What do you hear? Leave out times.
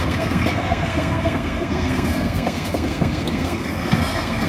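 Several Caterpillar 336 hydraulic excavators running together, their diesel engines and hydraulics working steadily under load, with clatter from the steel crawler tracks and buckets.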